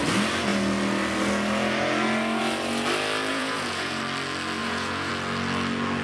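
Drag-race car, a first-generation Chevrolet Camaro, launching off the line and accelerating hard down the quarter-mile. The engine note climbs steeply and drops at a gear change about three and a half seconds in.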